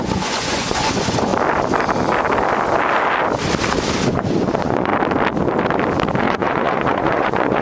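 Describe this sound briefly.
Loud, uneven wind rushing over the camera microphone during a downhill ride on a snow slope, dropping off briefly a couple of times.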